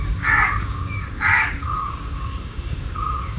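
Three harsh, cawing bird calls about a second apart, with faint short high notes repeating between and after them.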